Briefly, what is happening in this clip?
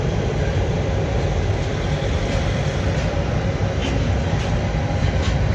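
Freight train hauled by two electric locomotives rolling slowly past, a steady rumble.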